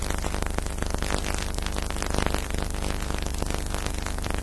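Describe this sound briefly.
Steady hiss with dense crackle and a low hum, the background noise of an old archival film soundtrack.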